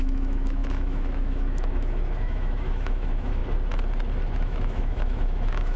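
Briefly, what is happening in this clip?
MAN truck's diesel engine heard from inside the cab, running at low speed while the truck is manoeuvred, a steady low rumble with scattered clicks and rattles.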